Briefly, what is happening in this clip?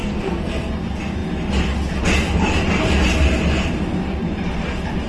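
Inside a tram running on its line: a steady low rumble from the running gear, with irregular knocks and clatter from the wheels on the rails.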